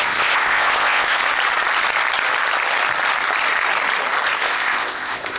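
Theatre audience applauding, dying away near the end.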